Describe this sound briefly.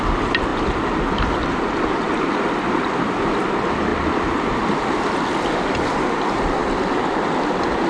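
River water rushing steadily in a fast, high current, with a few brief light clicks.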